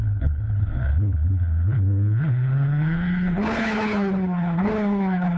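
Freestyle motocross dirt bike engine, heard from a camera on the bike: idling unevenly, then revving up about one and a half seconds in and holding high revs, with a burst of rushing noise around three and a half seconds in, a second blip about four and a half seconds in, and a drop back to a low idle near the end.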